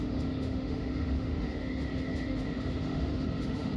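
Passenger train running along the line, heard from inside the carriage: a steady low rumble with a constant hum.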